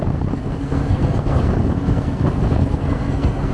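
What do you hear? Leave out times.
Speedboat running at speed: steady engine noise and the rush of its wake, with wind buffeting the microphone.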